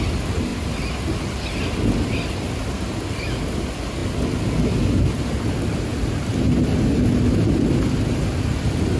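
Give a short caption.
Steady rain with low rolling rumbles of thunder that swell and fade several times.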